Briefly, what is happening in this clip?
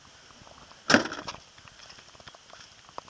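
Irregular knocks and clunks as someone moves around and handles a parked car.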